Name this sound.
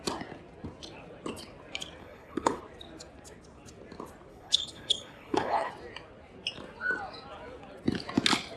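tennis ball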